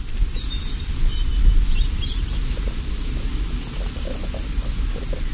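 Breeze with a steady low rumble and a soft hiss of rustling leaves, with a few faint bird chirps in the first half.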